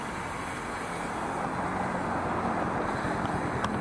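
Steady rush of wind and road noise while riding a bicycle along a city street, with traffic noise mixed in, getting louder about a second in.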